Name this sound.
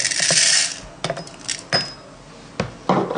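pouring seeds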